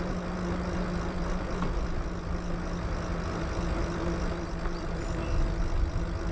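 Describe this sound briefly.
Electric e-bike motor whining while riding.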